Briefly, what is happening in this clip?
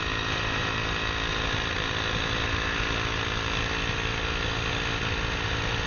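Small motor scooter engine running at a steady cruising speed while riding.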